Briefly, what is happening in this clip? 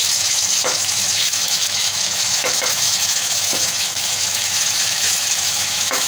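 Sliced onions and freshly added chopped tomatoes sizzling in oil on a flat iron tawa, a steady hiss, with a few short sharp clicks scattered through it.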